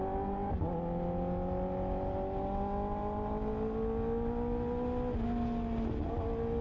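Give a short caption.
Kawasaki Ninja ZX-10R inline-four engine under way, its note climbing and falling with throttle and gear changes, over steady wind noise on the microphone.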